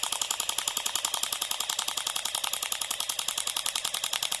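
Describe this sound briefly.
Airsoft AK-47 replica firing on full auto: a few short bursts.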